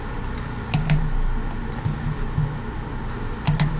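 Computer mouse clicking: two quick double clicks, one about a second in and one near the end, over faint room hum.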